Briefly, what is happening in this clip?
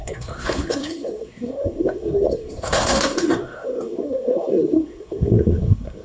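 Domestic pigeons cooing, a near-continuous wavering, throaty coo.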